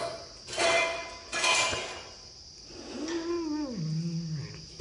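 A kitten chewing and crunching on a raw chicken foot: several short, loud crunching bursts. About halfway through comes a short low call that rises, falls and then holds on a lower note.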